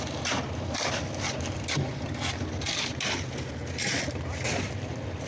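Shovels and wooden screed planks scraping and pushing wet concrete across a roof slab: repeated gritty rasps about twice a second, with a sharp knock about two seconds in, over a steady low machine hum. The recording is played at double speed.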